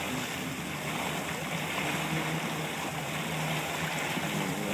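Steady rush of water past the hull of a moving boat, with wind, over a faint low steady hum.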